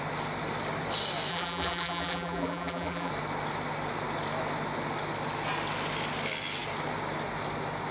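Mobile crane's diesel engine running steadily with a low hum, broken twice by a short burst of hiss, once about a second in and again near seven seconds.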